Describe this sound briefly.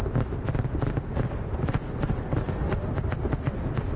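Aerial fireworks display going off.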